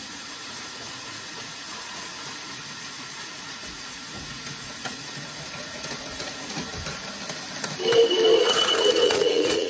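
Battery-powered Plarail Advance toy trains running on plastic track with a steady whir. About seven and a half seconds in it grows louder, with a mid-pitched motor whine, a higher steady tone and clicking.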